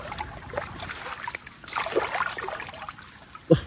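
Hands groping and sloshing through shallow muddy water, with small trickles and splashes and one louder splash near the end.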